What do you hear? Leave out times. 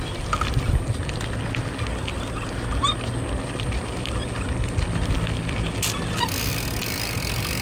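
Bicycle riding on a concrete road: wind rumbling on the microphone over tyre noise, with a few small clicks and rattles from the bike.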